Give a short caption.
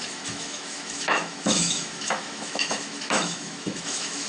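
Wooden rolling pin rolling out thin dough on a hard board.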